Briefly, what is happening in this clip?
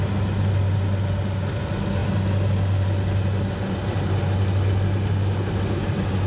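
Kubota combine harvester's diesel engine running steadily while harvesting rice, a constant low hum.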